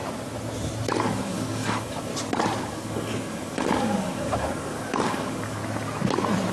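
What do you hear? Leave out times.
A tennis rally.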